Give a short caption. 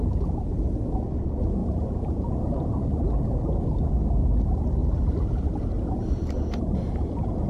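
Underwater ambience: a steady low rumble and wash of water.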